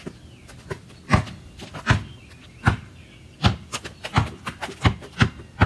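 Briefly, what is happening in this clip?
Basketball being dribbled.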